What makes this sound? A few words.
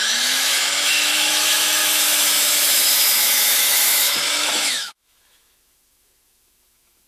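saw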